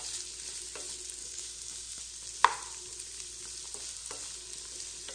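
Chopped onions sizzling in hot oil in a frying pan as they are sautéed, stirred with a wooden spatula that scrapes and taps the pan. One sharp knock comes about halfway through.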